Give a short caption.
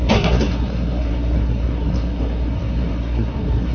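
Steady low hum inside the driver's cab of a Seibu 30000 series electric train.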